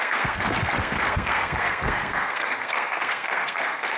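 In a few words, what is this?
applause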